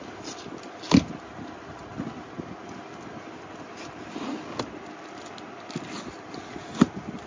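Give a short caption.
Cardboard box being torn open and handled by hand: scraping and crackling of the cardboard and tape, with scattered sharp knocks.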